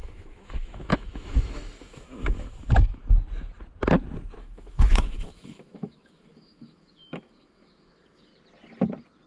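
Wind and handling rumble on the microphone with several sharp knocks through the first half. It then drops suddenly to a quiet pasture with faint bird chirps and a couple of soft knocks as a pipe is handled at a concrete water tank.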